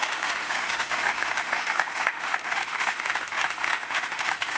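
A crowd applauding, many hands clapping at once, holding steady.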